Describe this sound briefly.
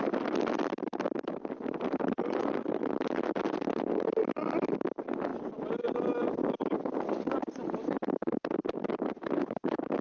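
Wind buffeting the microphone on a ship's open deck: a loud, rushing noise that surges and drops from moment to moment.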